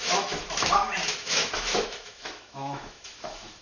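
Feet knocking on a wooden floor during fast, explosive TRX suspension-strap sprinter-start lunges, a quick irregular series of thuds, with short voiced breaths and grunts of effort.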